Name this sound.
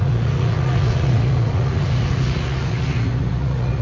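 train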